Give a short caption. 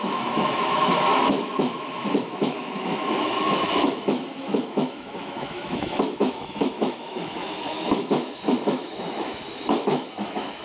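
Tobu 60000 series electric train pulling out of the station and speeding up past the platform.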